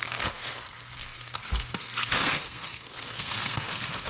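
Foil and plastic wrapping on a ham crinkling and rustling as it is handled and lifted out of a plastic bag, densest about two seconds in.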